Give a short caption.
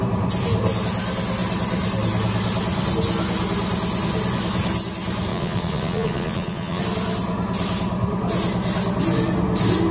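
Pneumatic paint spray gun hissing as it sprays paint onto a car body. The hiss stops for a moment several times as the trigger is let off, over a steady motor hum.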